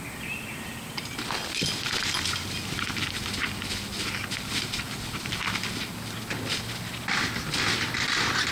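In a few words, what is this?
drop net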